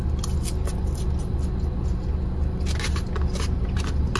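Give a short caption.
Black plastic fork scraping and clicking against a polystyrene foam takeout container, in irregular clusters, with close chewing of chow mein noodles. A steady low hum lies beneath.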